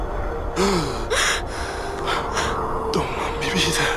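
A person's laboured breathing: a series of short, breathy gasps, one of them with a brief voiced groan about a second in, over a faint steady tone.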